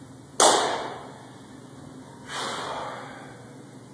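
A weightlifter's sharp, forceful breaths as he sets up under a loaded barbell for a front squat: one loud sudden exhale about half a second in, then a softer one about two seconds later.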